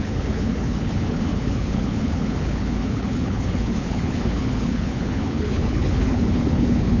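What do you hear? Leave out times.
Harbour ferry's diesel engines running under way, a steady low drone over churning propeller wash and wake water.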